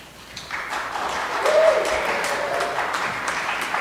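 Audience applauding, starting under a second in and continuing steadily, with one short held note rising above the clapping midway.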